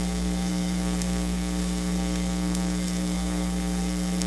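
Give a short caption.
Steady electrical mains hum with a faint buzz and hiss, unchanging throughout, with a few faint clicks.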